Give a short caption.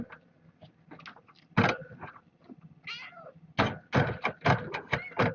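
Kittens mewing close to the microphone.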